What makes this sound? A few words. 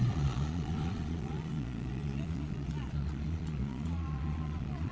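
voices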